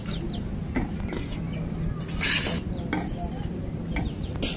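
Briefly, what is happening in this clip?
Stainless-steel plates, bowls and tumblers clinking and clattering as they are set down and curry is served.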